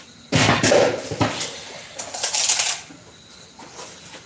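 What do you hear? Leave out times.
A carved wooden piece being sanded by hand.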